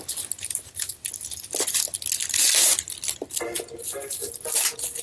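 Clear plastic wrapping being pulled and torn off an air fryer, crinkling in irregular rustles, loudest about two and a half seconds in and again near the end.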